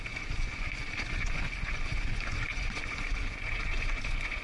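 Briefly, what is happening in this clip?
Mountain bike riding down a rocky singletrack: tyres crunching over loose stones.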